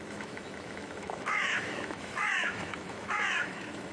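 A crow cawing three times, each caw short, about a second apart.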